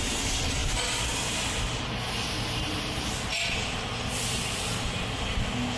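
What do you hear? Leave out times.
Truck brake roller tester running.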